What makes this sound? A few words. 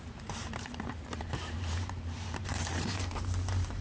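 plastic packaging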